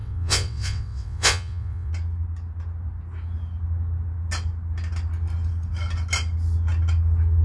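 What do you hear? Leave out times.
Metal clinks and clanks of a socket and long lug wrench on a car wheel's lug nuts, irregular, with a few sharper knocks standing out, over a steady low hum.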